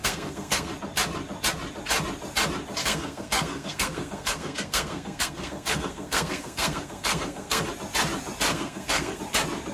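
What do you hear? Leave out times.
Old horizontal diesel oil engine ('black engine') running steadily just after start-up.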